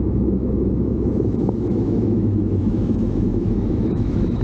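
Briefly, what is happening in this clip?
Steady low rumble of a moving vehicle, with a constant low engine hum and no letting up.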